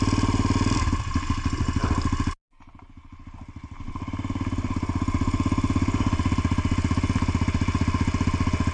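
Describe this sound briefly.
Motorcycle engine running steadily as the bike is ridden, heard from on board.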